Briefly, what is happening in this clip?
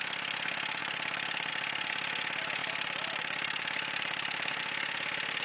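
Ford Taurus engine idling with no oil in the pan, a steady loud clatter of rod knock from oil-starved bearings as it runs toward seizing.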